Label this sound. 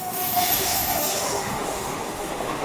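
freight train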